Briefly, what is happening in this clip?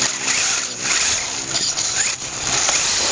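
Onboard sound of a Tamiya Blazing Star electric RC buggy driving on asphalt: a loud, constant rush of tyre and drivetrain noise, with the electric motor's whine rising and falling as the throttle changes.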